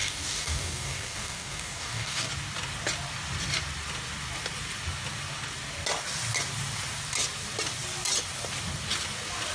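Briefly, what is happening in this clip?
Pork stir-frying in a steel wok: a steady sizzle with frequent sharp scrapes and clanks of a metal spatula against the pan.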